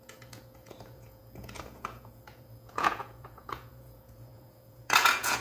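Small clicks and taps of plastic and metal parts being handled and pressed into place inside an opened massage gun's housing, with a louder short rasp about five seconds in.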